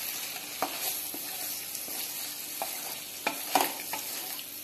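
Wooden spatula stirring and scraping against a non-stick pan as spice powders are mixed into frying masala with boiled eggs, over a steady sizzle of the oil. A few short sharp scrapes and taps come through, several together about three and a half seconds in.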